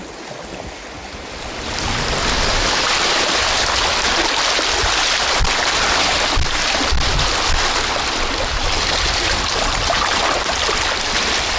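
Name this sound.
waves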